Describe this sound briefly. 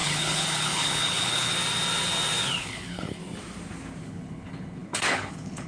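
Hand dryer built into an M7 railcar restroom sink unit blowing.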